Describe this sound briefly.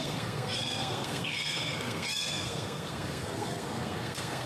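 High-pitched animal calls.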